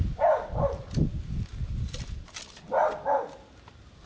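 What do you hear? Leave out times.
A dog barking.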